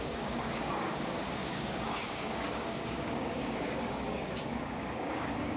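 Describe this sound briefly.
Concrete mixer pump machine running: a steady, loud mechanical rumble and clatter, with a few faint knocks.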